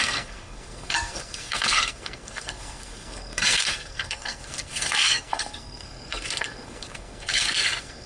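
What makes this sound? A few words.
rake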